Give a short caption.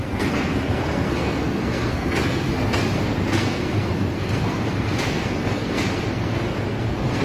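A Pakistan Railways GEU-20 diesel-electric locomotive and its passenger train arriving along the platform, the engine running and the wheels clicking over rail joints.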